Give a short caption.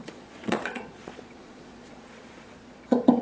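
A couple of short clicks and taps.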